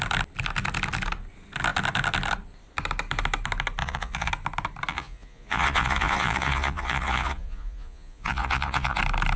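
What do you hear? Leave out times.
Fast typing on an AEON Gaming Striker 75% mechanical keyboard with mixed switches: Outemu Silent Peach linears, Durock Medium Tactiles and TTC Flame Red linears.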